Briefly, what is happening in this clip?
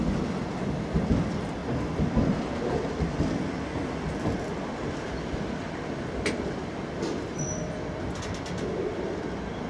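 Freight train rolling past, its wheels rumbling and clattering steadily on the track.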